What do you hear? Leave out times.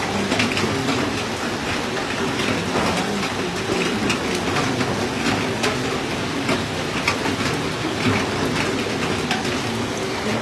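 Fat dripping from a whole pig roasting on a spit, crackling and popping on glowing charcoal: a steady patter of many small pops.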